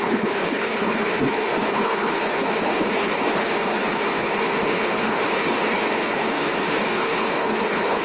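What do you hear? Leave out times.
Hot air rework station blowing a steady hiss of hot air onto a laptop motherboard, desoldering a burnt MOSFET.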